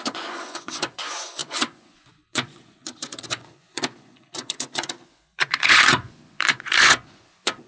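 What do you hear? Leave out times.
Small magnetic balls clicking and snapping together as they are placed, a run of sharp, irregular clicks with softer rubbing between.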